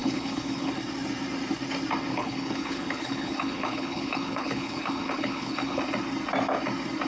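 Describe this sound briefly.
Wind-up acoustic gramophone turning a 78 rpm shellac record: a steady mechanical hum with scattered small clicks.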